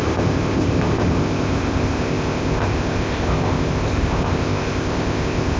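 Mitsubishi escalator running: a steady low rumble from the moving steps and drive, with a few faint clicks.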